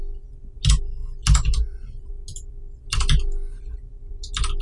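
Computer keyboard keystrokes: four short bursts of key clicks about a second or more apart, some of them double taps.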